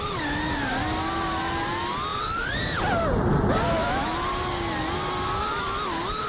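Brushless motors and propellers of a Geprc Cinelog 35 FPV cinewhoop buzzing, the pitch rising and falling with the throttle. It climbs to a high whine about two and a half seconds in, drops sharply as the throttle is cut, then wavers up and down again.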